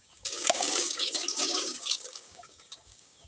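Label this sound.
coconut water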